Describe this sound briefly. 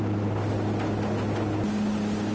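Propeller aircraft's engines droning steadily, heard from inside the cabin: a loud, even hum with a higher note that fades and returns a few times.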